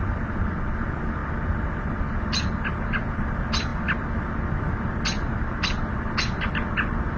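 American robin alarm call: about a dozen short, high 'yeep' or 'peep' notes, starting a couple of seconds in and coming at irregular intervals, with a quick run of several near the end. This is the call robins use to warn other robins of predators; the speed and number of peeps vary with the threat.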